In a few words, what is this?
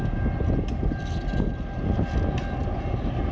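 diesel locomotive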